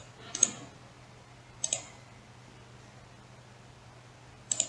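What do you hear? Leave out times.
Computer mouse button clicking: faint, sharp single clicks in irregular runs, some in quick pairs.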